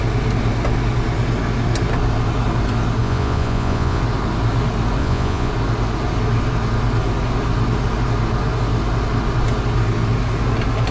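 A steady low machine hum runs throughout, with a few small clicks about two seconds in and again near the end, as wires are handled at a bus bar terminal.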